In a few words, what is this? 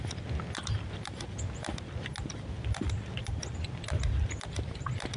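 clicks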